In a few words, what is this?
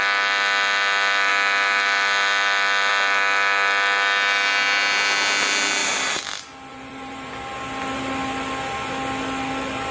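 TIG welder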